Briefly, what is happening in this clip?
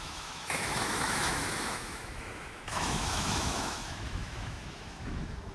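Small sea waves washing up a sandy beach.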